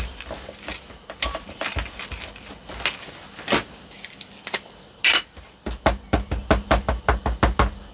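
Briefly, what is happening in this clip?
An ink pad dabbed over and over onto a stamp on a stamping platform.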